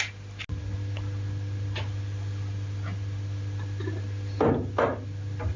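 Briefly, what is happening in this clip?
A knife scraping butter across slices of bread a few times.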